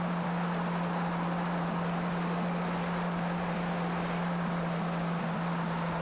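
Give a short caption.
Kawasaki SX-R 1500 stand-up jet ski's four-stroke engine running at a steady cruising speed over a constant rush of noise.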